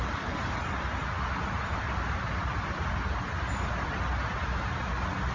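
Steady outdoor background: a flickering low rumble and an even hiss, with faint high ticks about twice a second.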